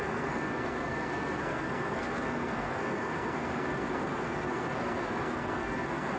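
Steady cabin noise of an Airbus A320-232 in flight: an even rush of airflow over the fuselage mixed with the drone of its IAE V2500 turbofan engines, with a faint steady high whine.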